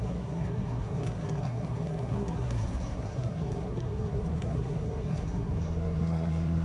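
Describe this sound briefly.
Semi truck's Caterpillar 3406B diesel engine running under way, heard inside the cab as a steady low drone with road noise; the engine note shifts a few times, and light cab rattles click now and then.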